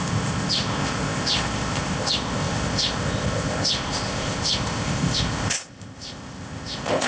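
A short high chirp repeating about every three-quarters of a second over a steady low hum. Just before five and a half seconds in there is a sharp click and about a second of near quiet, then a loud, brief rushing sound, the loudest thing here.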